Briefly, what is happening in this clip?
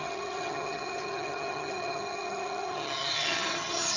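Surface grinder's abrasive wheel grinding a steel knife blank flat.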